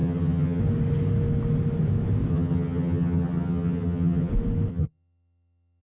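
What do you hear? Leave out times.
Large 2 MVA alternator set running steadily: a loud, even electrical hum over a mechanical whir.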